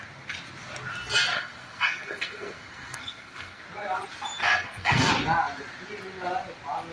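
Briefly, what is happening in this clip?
A dog barking now and then.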